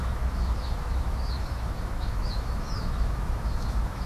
05:00 Berlin Buch, Lietzengraben - wetland ambience